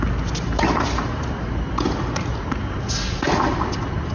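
Tennis rally on a hard court: rackets striking the ball, with two loud cracks about two and a half seconds apart and fainter hits and bounces in between.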